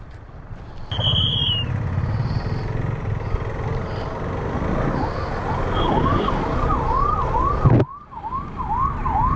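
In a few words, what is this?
siren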